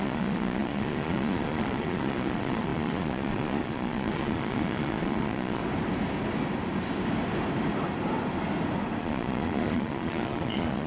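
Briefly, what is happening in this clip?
Empty coal cars of a long freight train rolling past, a steady rumble of steel wheels on rail.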